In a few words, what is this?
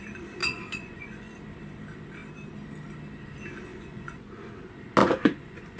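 spoon on glass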